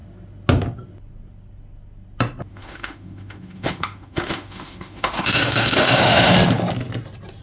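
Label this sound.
frozen berries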